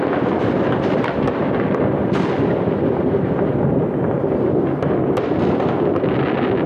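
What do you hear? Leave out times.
Many fireworks and firecrackers going off at once across a city: a continuous din of overlapping distant booms and crackles.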